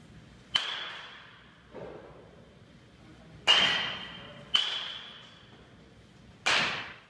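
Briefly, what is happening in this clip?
A baseball bat striking pitched balls in a batting cage.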